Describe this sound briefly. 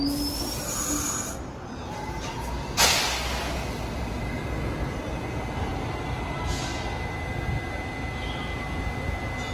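New York City subway train slowing beside an elevated platform.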